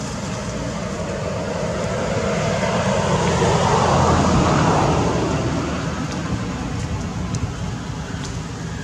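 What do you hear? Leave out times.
Road traffic under a steady low rumble.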